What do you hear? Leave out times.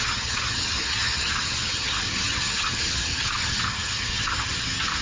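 Aerosol can of rust reformer hissing steadily as it sprays onto bare steel car floor pans.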